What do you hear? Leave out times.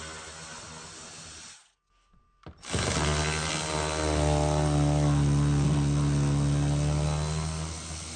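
Cordless power ratchet spinning 10 mm bolts out of a car's bumper: a short faint run.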